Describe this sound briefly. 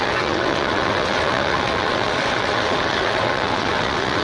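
Heavy engine-driven machinery running steadily and loudly, with a fast, even low throb underneath a dense mechanical din.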